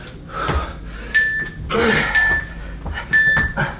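Trainers thudding and squeaking on a rubber gym floor during a jumping exercise: a few landings, some followed by a short high squeak. Hard breathing can be heard between them.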